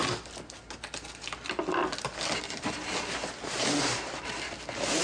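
Cardboard shipping carton being opened and handled: crinkling, clicks and a few sharp knocks, then a scraping slide as a cardboard inner box is pulled out of it near the end.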